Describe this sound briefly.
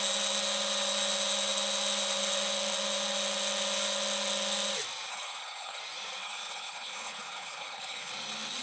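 FPV quadcopter's brushless motors whining.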